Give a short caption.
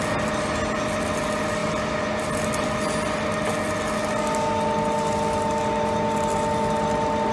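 Jones & Shipman 1311 external cylindrical grinder running, giving a steady hum made of several held tones, with the spindle running quietly.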